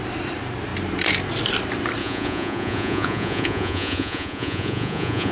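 Pruning shears cutting into a small ficus bonsai's woody stem: one sharp snap about a second in, with a few faint clicks around it.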